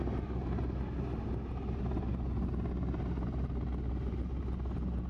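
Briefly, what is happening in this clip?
Coast Guard helicopter's rotor beating steadily overhead, mixed with a continuous rush of wind and water from a fast-moving boat.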